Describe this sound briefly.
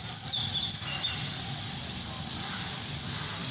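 Outdoor ambience.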